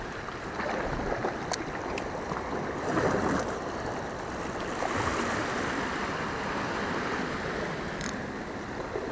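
Sea water washing against shore rocks, swelling and easing twice, with a few sharp clicks along the way.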